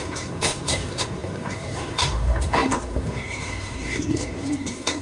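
Soaked basmati rice being dropped by hand into a pot of biryani cooking liquid, heard as faint, scattered soft clicks, patters and small splashes over a low steady hum.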